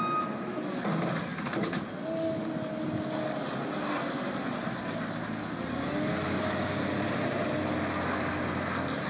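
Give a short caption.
SV185 skid steer loader's diesel engine running while its reversing alarm beeps in short runs as it backs down the trailer ramps.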